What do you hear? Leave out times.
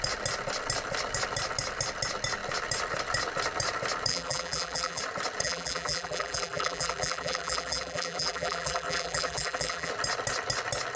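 Model hot bulb engine with electric ignition running on its own, firing in a quick, even beat of sharp knocks and shaking the bench.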